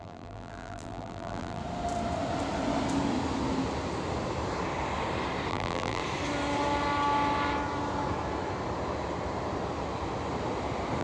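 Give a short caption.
An Indian Railways express passenger train running past at speed.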